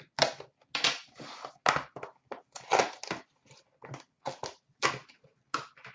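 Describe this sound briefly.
A 2012-13 Panini Prime hockey card box being unwrapped and opened by hand: plastic wrapper crinkling and tearing, cardboard box opening and the foil-wrapped pack being lifted out, in irregular rustling bursts.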